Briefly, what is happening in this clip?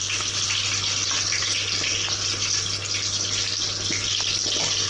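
Eggplant slices deep-frying in a pot of hot oil: a steady sizzle that swells and eases, with a few light clicks and a low steady hum underneath.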